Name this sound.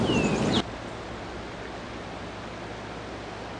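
outdoor ambience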